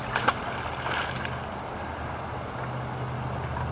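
A steady low engine hum from an unseen motor, with a brief splash about a second in as a thrown fishing magnet lands in the pond.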